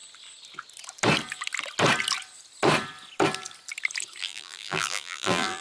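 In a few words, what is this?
water splashing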